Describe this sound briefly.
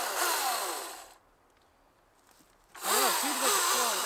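Atlas 80V brushless battery chainsaw cutting through a log: an electric motor whine with the chain rasping through the wood.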